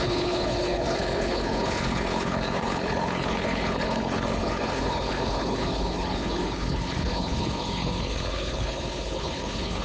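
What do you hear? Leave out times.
Portable piston air compressor running steadily under load.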